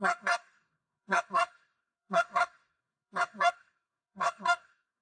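Short reed goose call blown in pairs of quick clucks, five pairs about a second apart. Each pair is two separate tongue strokes on the call, two single clucks rather than a true double cluck.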